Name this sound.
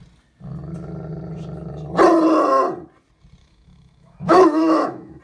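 dog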